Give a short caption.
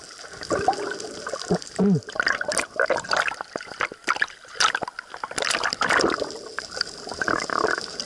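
Water sloshing, gurgling and bubbling around a camera held just under the surface while snorkeling, with irregular clicks and crackles that rise and fall as it moves through the water.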